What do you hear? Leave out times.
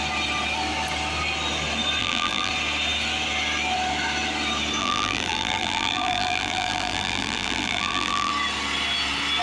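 Massey Ferguson 375's Perkins diesel engine running steadily under heavy load, a deep drone with whining higher tones over it. The tractor is straining and unable to pull the loaded sugarcane trolley up the ramp on its own.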